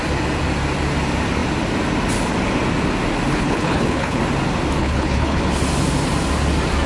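Double-decker buses' diesel engines idling with a steady low hum beside the kerb, with a short hiss of air about two seconds in and a longer one from about six seconds on, typical of bus air brakes releasing.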